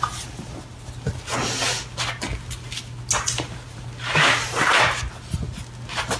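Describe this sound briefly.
Eight-week-old puppies scuffling and playing on a tile floor: scattered scratchy rustles and paw scuffles.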